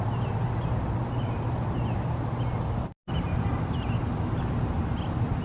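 Small birds chirping now and then over a steady low background rumble, with a brief dropout to silence about halfway through.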